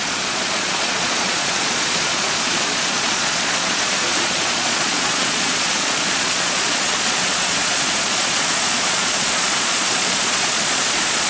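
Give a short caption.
Waterfall pouring down a rock face and splashing onto the rocks below: a steady, loud rush of falling water.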